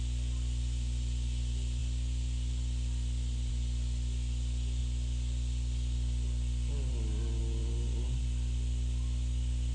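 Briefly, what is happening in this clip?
Loud, steady electrical mains hum with a buzz of overtones on the recording.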